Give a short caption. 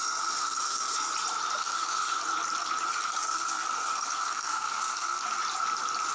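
Water from a two-tier garden fountain spilling steadily from the upper bowl into the basin.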